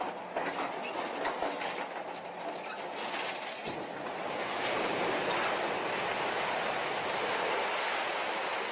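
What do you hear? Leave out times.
Excavator demolishing a concrete building: crunching and clattering debris with many sharp cracks.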